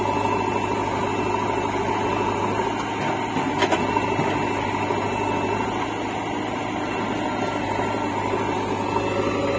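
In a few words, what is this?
diesel engine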